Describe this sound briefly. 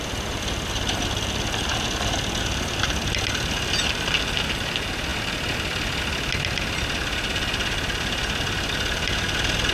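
Farm tractor engine running and growing steadily louder as the tractor draws near, with a few sharp metallic clanks along the way.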